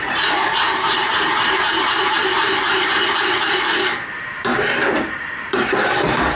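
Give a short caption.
Metal spoon stirring and scraping around a stainless steel pot of milk pudding (budyń) as the starch-thickened milk sets, with sharp clinks of the spoon against the pot now and then.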